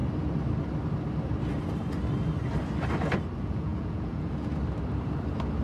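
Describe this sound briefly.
Steady rumble of a Scania plow truck's engine and plow pushing through fresh snow, heard from inside the cab.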